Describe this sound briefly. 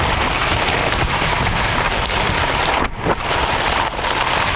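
Steady hiss of a downhill run on firm summer snow, the scrape of edges sliding over the surface.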